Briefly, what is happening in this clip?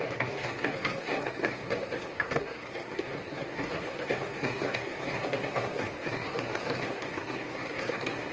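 Coconut cream simmering in a metal pot, bubbling with a steady fine crackle as it reduces to the stage where its oil separates, for Thai green curry.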